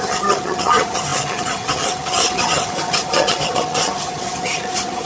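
Graphite pencil scratching across the paper of a spiral-bound sketchpad in quick, irregular sketching strokes.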